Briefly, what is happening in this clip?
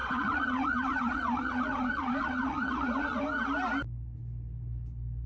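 Emergency vehicle siren.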